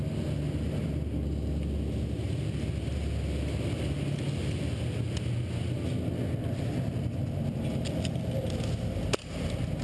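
Steady, muffled low rumble of movement and handling noise picked up by a helmet-worn GoPro Hero HD in its housing as the wearer walks, with a few light clicks and one sharp knock near the end.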